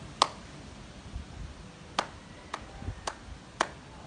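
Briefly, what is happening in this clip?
Sharp clicks and slaps of hands striking together, about two dozen at irregular spacing, with a few low bumps between them.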